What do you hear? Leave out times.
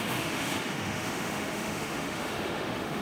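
Handheld butane kitchen blowtorch.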